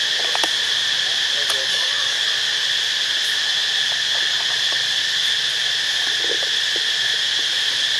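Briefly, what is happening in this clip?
Steady, high-pitched insect chorus holding several pitches at once.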